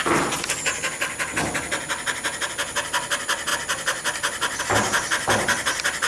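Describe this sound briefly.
Dog panting fast and rhythmically, tired and overheated after running in summer heat.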